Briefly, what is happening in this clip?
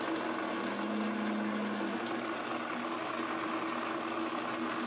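1967 FP800 milling machine running under power, a steady mechanical hum with a few steady pitched tones.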